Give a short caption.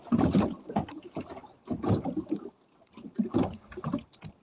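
Wind gusting over the microphone in irregular bursts, with short lulls between, on a small open boat at anchor in wind and rain.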